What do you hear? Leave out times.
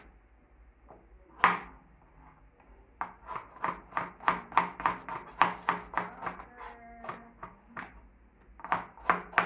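Chef's knife chopping carrots on a plastic cutting board. A few spaced strokes come first.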